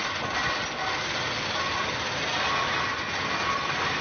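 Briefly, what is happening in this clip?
Tractor-drawn two-row plastic mulch layer at work laying film on raised beds: a steady, loud mechanical rattle and clatter with scattered knocks.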